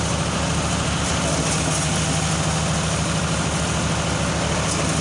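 John Deere 5310 tractor's three-cylinder diesel engine running steadily under load, driving a paddy thresher that is being fed with rice bundles. A constant low drone with an even, fast beat.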